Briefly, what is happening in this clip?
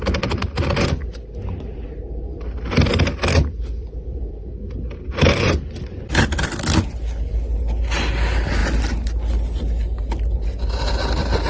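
Steel carving chisel paring a hand-held block of wood, a string of short, uneven scraping cuts as shavings and curls come off.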